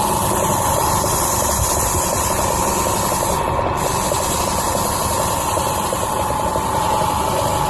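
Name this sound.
wood lathe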